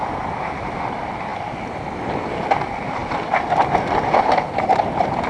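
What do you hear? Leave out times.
Mountain bike rolling fast down a dirt singletrack: a steady rush of wind on the microphone and tyre noise.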